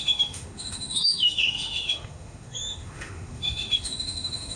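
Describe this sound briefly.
Babblers (the birds known as seven sisters) calling in a dense run of short, high chirps. The caged chicks gape and beg as the adults feed them.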